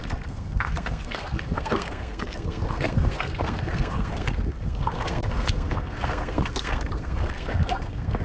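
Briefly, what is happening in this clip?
Sea kayak being paddled on calm water: the paddle blades dip and splash irregularly, and water runs along the hull of the Dagger Stratos 14.5.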